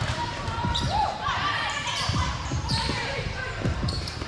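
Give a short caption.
Indoor volleyball rally in a large gym: the ball being struck and players' feet hitting the court, with repeated knocks, under girls' voices calling out across the court and echoing in the hall.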